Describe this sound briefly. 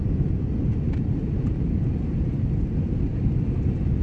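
Jet airliner cabin noise during descent, heard from a window seat: a steady low rumble of engines and airflow that does not change.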